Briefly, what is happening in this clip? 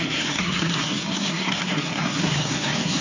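OO gauge model trains running on the layout track: a steady rushing of the locomotive's electric motor and the wheels on the rails.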